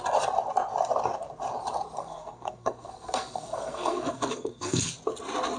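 Hands handling a small cardboard product box on a table: rustling and scraping of the cardboard, with a few light taps and clicks scattered through.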